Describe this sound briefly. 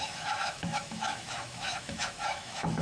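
Minced garlic and chili sizzling and crackling in hot fat in a nonstick frying pan while chopsticks stir them.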